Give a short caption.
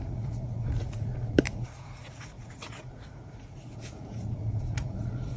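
Blocks of Pro Source gym chalk coated in iron oxide being squeezed and crumbled by hand, a steady crunchy crackling.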